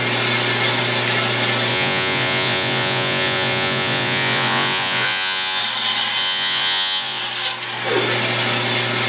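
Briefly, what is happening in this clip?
Band saw running and cutting wood, with small pieces fed through the blade on a crosscut sled.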